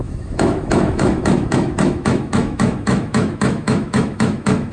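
Hammer tapping a steel pickup-truck body panel in quick, even strikes, about four a second, starting about half a second in. The metal is being worked down along a crease while the dent is pulled out with welded-on wiggle wire, spreading the metal out so the panel doesn't cave in again.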